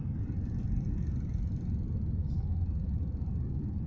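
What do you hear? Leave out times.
Airbus A320 cabin noise during takeoff: the engines at takeoff thrust make a steady, loud low rumble, heard from inside the cabin over the wing.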